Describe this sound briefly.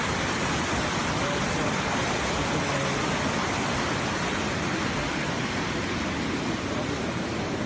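Muddy flash-flood water rushing past in a torrent: a steady, even noise of churning water.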